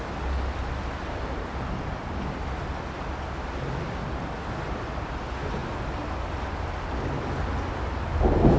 La Motte-Servolex, France - Sous le pont
Sur la piste cyclable qui mène à Chambéry, l'Avenue Verte arrêt pour écouter ce qui se passe sous le pont de l'A41 et tester l'acoustique.